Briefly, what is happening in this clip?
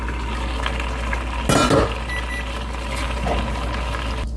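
Metal spoon clinking and scraping against a small ceramic bowl while stirring thick ssamjang paste.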